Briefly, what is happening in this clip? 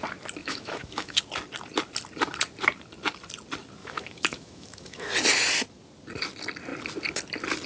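Close-miked mouth chewing a mouthful of black bean noodles and green onion kimchi: a dense run of wet, crunchy clicks.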